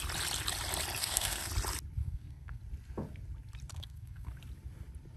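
A stream of water pouring and splashing onto chunks of raw meat in a clay bowl, cutting off suddenly about two seconds in. After that it is much quieter, with a low rumble and a few faint clicks.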